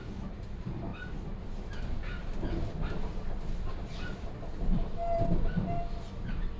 Heemstedestraat, Amsterdam, Netherlands - (296 BI) Metro ride
Binaural recording of a metro ride from Heemstedestraat.
Recorded with Soundman OKM on Sony PCM D100